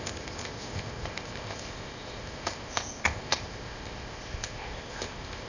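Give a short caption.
Dry multani mitti (fuller's earth clay) chunks being snapped and crumbled between the fingers: scattered sharp, crisp cracks.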